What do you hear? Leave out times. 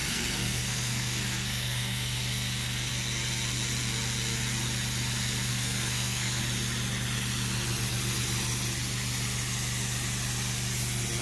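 Pressure washer running steadily, its engine droning under the constant hiss of the high-pressure water spray on brick.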